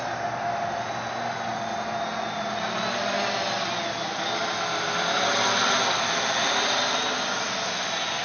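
660 Scarab quadcopter's four electric motors and propellers buzzing in flight, the pitch shifting as the motors change speed. It grows louder as the quad passes close about halfway through, then fades, with a brief click near the end.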